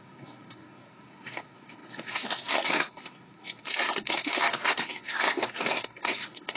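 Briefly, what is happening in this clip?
A trading card pack's wrapper torn open and crumpled by hand.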